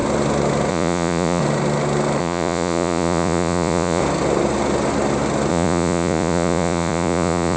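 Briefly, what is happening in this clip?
MBB BK117C-2 / EC-145 twin-turbine helicopter running steadily on the ground before take-off: a continuous engine and rotor sound with a high turbine whine over it.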